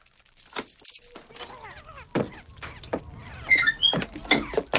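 Irregular clattering knocks and rattles with short high squeaks, busiest and loudest in the second half: a diner's glass door and something heavy being moved through it.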